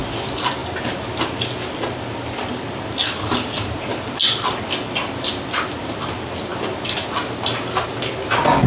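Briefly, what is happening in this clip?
Close-up mouth sounds of a man eating roast pork leg and rice with his hands.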